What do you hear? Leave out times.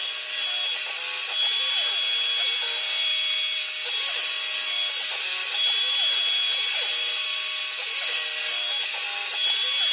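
C-Beam-based CNC router milling 6061 aluminium plate with an end mill: a steady high-pitched whine from the spindle and cutter biting the metal.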